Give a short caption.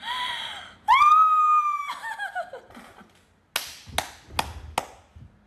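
A young woman's high-pitched squealing laughter: a short squeal.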